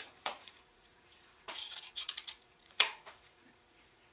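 Small hand tools and a nail handled on a wooden workbench: a few light clicks and taps, a short scratchy rattle near the middle, and one sharp click about three seconds in.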